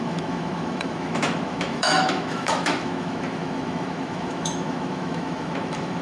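Light clinks and knocks of a serving bowl and utensil against a pot as rice is scooped out, scattered irregularly, the loudest about two seconds in with a short ring, over a steady hum.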